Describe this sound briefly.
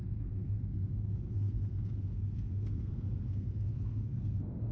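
Jet airliner cabin noise in flight: a loud, steady low rumble of the engines and airflow, heavy enough to drown out voices.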